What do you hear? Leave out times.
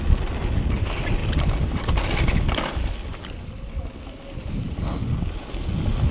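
Mountain bike descending a rough dirt trail at speed: tyres crunching over gravel and rock, with a constant run of knocks and rattles from the bike, under heavy wind rumble on the body-mounted camera's microphone. The loudness surges and eases with the terrain.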